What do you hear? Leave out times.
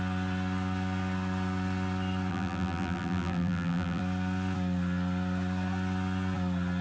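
Yamaha R15M's single-cylinder engine held at steady high revs during a stationary burnout, the rear tyre spinning on the road.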